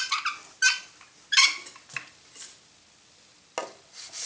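Several short squeaks from a rubber laminate roller rolled over a sheet of 3M micron-graded abrasive film in the first two seconds, then a sharp knock as the sharpening jig is set down about a second before the end. Near the end a steady rubbing hiss begins as the Jet jointer knife in its jig is pushed across the wet film, sharpening the edge.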